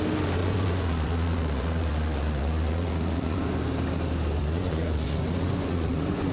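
Diesel engine of a rollback flatbed tow truck running steadily as the loaded truck pulls away, a low, even rumble that rises slightly in pitch near the end. A short hiss sounds about four and a half seconds in.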